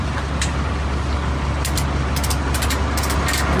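Engine idling close by with a steady low hum, with a run of short, light clicks and taps starting about two seconds in.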